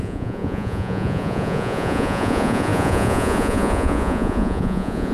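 A motor vehicle passing close by, its engine and tyre noise swelling to a peak about three to five seconds in and starting to fade near the end.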